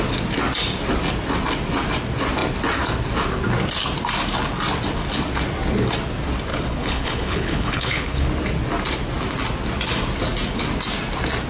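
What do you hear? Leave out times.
Close-miked chewing and mouth sounds of someone eating fried sausages.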